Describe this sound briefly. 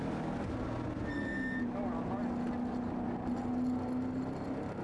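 Air-cooled 3.3-litre turbocharged flat-six of a 1979 Porsche 930 Turbo, heard from inside the cabin on track, its pitch falling as the car slows and rising again under acceleration, several times over.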